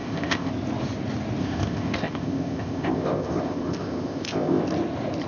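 A steady low rumble of background noise with a few short clicks scattered through it, while a person chews french fries close to the microphone.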